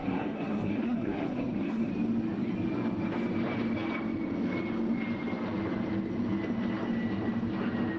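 Airplane passing over: a steady engine rush with a thin whine that slowly falls in pitch.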